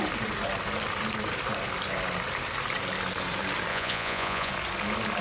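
Chicken pieces cooking in a honey-garlic sauce that is bubbling and sizzling, a steady crackle of many small pops.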